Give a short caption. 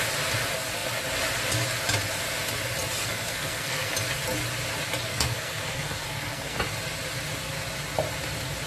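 Chopped leafy greens sizzling as they stir-fry in a stainless-steel wok, with a steady hiss and the metal spatula clinking against the pan now and then.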